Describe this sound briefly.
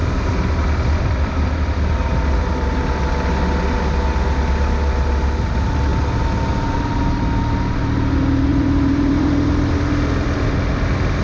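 BMW R1150 GS boxer twin engine running at speed, heard on board over steady wind and road noise.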